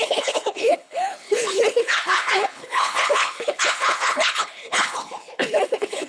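High-pitched laughter in quick, choppy bursts, with breathy gasps between them.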